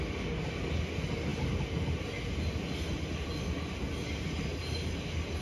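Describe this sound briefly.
R68 subway train running at speed, heard from inside the car: a steady rumble of wheels on rails.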